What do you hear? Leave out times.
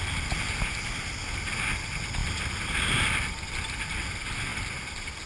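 Motorbike running along a rough dirt track, its engine under wind rushing over the microphone.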